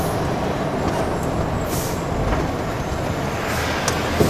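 Steady engine and road rumble heard inside the cab of a heavily loaded articulated lorry driving slowly, with a few short hisses of air from the air brakes.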